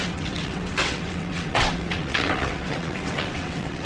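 Plastic packaging rustling as bagged clothing is handled and moved aside, with a soft knock a little under two seconds in, over a steady low hum.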